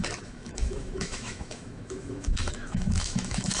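Trading cards and foil card packs being handled on a tabletop: a run of small clicks and taps as the cards are stacked and set down. Near the end it gets louder and busier as the next foil pack is picked up and its wrapper is torn open.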